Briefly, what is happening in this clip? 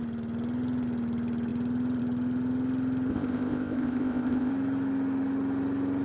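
Walk-behind rotary lawn mower's small single-cylinder engine starting up and running at a steady speed.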